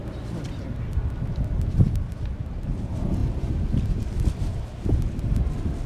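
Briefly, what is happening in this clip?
A shovel digging and prying in the soil beside a buried marble grave marker.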